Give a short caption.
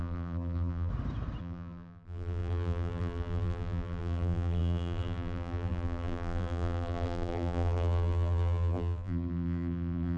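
Small motor scooter's engine running as it rides along a street, with a steady low rumble of engine, road and wind.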